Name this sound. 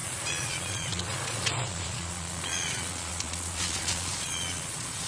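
bird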